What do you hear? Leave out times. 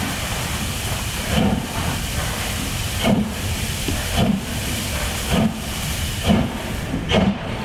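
HSB metre-gauge 2-10-2T steam tank locomotive 99 7247-2 starting a train.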